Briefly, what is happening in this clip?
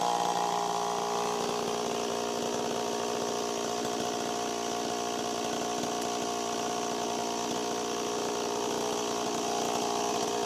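Ported Stihl 026 two-stroke chainsaw cutting a silver maple log.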